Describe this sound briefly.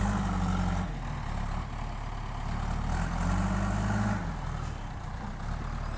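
JCB backhoe loader's diesel engine revving up and down in repeated surges as the machine works its loader.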